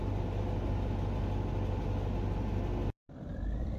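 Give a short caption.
Kirovets K-700 tractor's diesel engine running steadily, loud and deep. After a sudden short break it is heard again, a little quieter, as the tractor drives off.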